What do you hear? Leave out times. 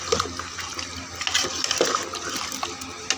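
A long metal ladle stirring meat and potatoes in an aluminium pot, clinking and scraping against the metal at irregular moments, over the steady sizzle of the curry being fried.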